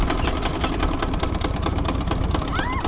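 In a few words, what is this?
motorcycle engine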